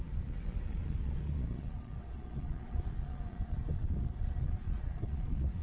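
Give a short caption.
Electric drive motor and screw-jack actuator of an aluminium crank-up tower running as it raises the tower.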